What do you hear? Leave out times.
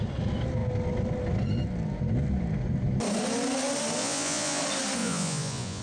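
Turbocharged VW Gol drag car's engine idling with a heavy, uneven pulse and a thin steady whine.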